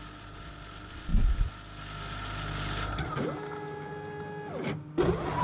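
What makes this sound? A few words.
lab analyzer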